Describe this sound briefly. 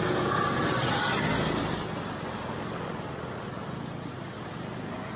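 Road traffic heard from a moving motorcycle.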